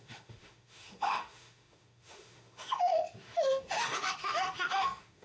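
Baby laughing: short high squeals about two and a half seconds in, then a run of quick belly-laugh pulses.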